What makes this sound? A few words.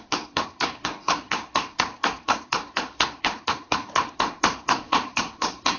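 hammer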